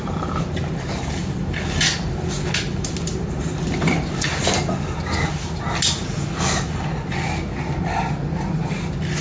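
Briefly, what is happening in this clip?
English bulldog puppy snuffling, licking and mouthing at a person's lap and hand: irregular short wet clicks, scrapes and snorts.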